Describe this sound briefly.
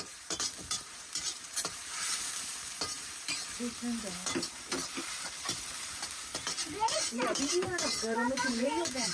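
Potatoes frying in a pan on a wood-fired chulha, sizzling, with a metal spoon clinking and scraping against the pan as they are stirred.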